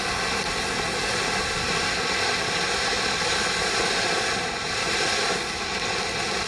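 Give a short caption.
Firework display fountain burning with a steady hiss of spraying sparks.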